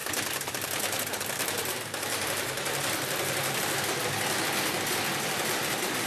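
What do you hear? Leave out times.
Gorenje WNHEI washing machine running hard with a load of soaking wet clothes.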